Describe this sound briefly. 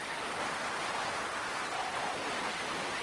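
Steady rush of wind on the microphone over the Polini Thor 250 two-stroke engine of a homemade mono trike running in flight, its pusher propeller turning.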